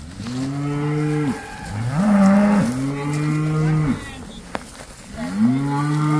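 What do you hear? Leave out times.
Cattle mooing: about five long moos, one after another and sometimes overlapping.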